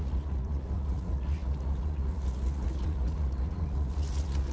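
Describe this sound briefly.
Fishing boat's engine running steadily with a low, even drone, with wind on the microphone.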